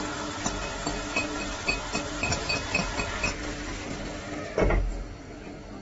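A run of light glassy clinks, then a glass pan lid set down on the frying pan with one loud clank about four and a half seconds in.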